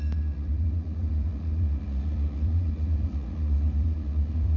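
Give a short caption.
Freight train rolling past with a steady low rumble.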